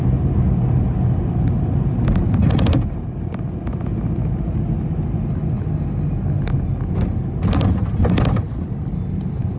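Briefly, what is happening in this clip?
City bus engine running and cabin noise heard from inside the moving bus, with a steady low drone.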